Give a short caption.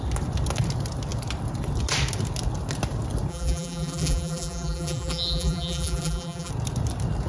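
Wood fire of split logs burning in an open brick fireplace: a low, steady rumble of flame with sharp crackles and pops.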